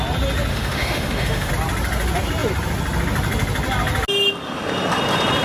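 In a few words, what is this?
car horn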